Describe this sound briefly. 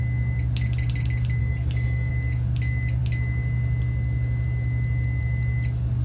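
Sanwa DCM60R clamp meter's continuity beeper sounding.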